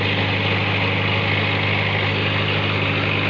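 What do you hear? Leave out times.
Kagumi crawler carrier's engine running steadily at an even speed while its hydraulic dump bed tips up.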